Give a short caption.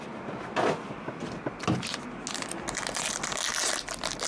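Hands opening a box of 2012 Panini Certified football cards and its foil packs: irregular crinkling, rustling and handling clicks.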